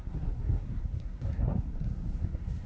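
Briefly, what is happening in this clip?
Wind buffeting the microphone as a steady low rumble, with a few knocks.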